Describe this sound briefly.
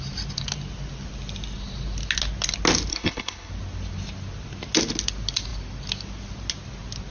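A snap-off utility knife blade cutting through a hard bar of soap.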